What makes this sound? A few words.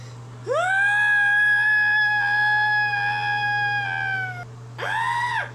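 human voice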